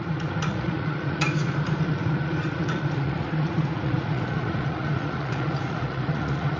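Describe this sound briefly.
A steady low rumble while the curry cooks in a steel kadai on the gas stove, with a few short metallic clinks of the spatula against the pan scattered through it.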